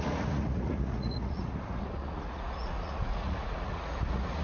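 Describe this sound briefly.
Express passenger train passing close at speed. A steady engine hum builds as it nears.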